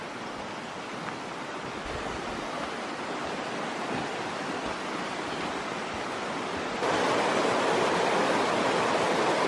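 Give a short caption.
Shallow creek rushing over rocks in small rapids: a steady hiss of running water that grows slowly louder.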